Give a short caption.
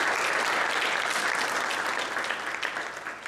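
Lecture audience applauding: the clapping swells quickly, holds.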